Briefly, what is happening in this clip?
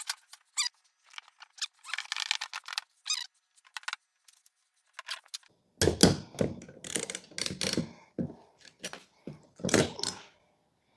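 Irregular clicks, squeaks and scrapes of hands working on a wooden shipping crate and its packing.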